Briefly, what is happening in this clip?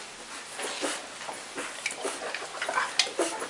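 Newborn golden retriever puppies nursing: irregular short suckling smacks, squeaks and grunts.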